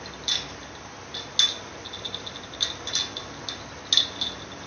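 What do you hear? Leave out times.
Small bell on a cat's collar jingling in irregular bursts as the cat rolls and paws, mixed with light clinks against a wire cage. Several louder jingles stand out, the rest are faint tinkles.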